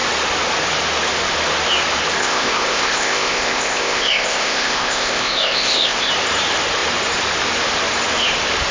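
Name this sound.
river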